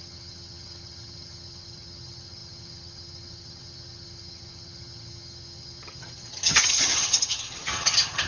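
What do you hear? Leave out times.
A faint steady hum.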